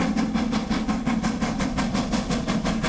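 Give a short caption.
Great Western steam locomotive working under steam.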